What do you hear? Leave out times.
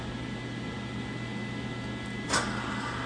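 CNC lathe tool turret indexing to a newly selected tool: a series of sharp clunks and knocks in uneven clusters over a steady hum.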